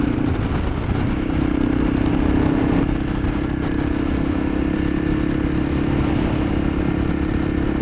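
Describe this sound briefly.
Single-cylinder Honda motorcycle engine running at a steady road pace.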